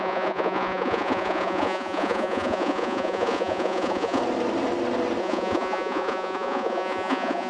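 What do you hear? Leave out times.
MotoGP race motorcycle engines running at high revs, a loud continuous scream whose pitch sweeps up and drops several times as the bikes accelerate and shift gears.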